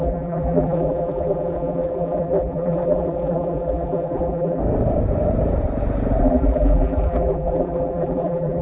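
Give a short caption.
Dirt bike engine running on a trail ride.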